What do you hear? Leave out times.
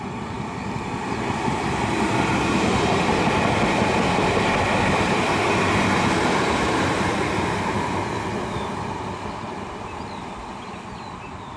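A Newag Impuls electric multiple unit passing on the line.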